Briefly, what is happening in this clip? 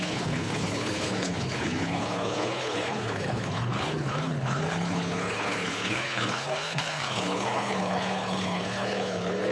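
Rock bouncer buggy's engine revving hard on a steep dirt hill climb.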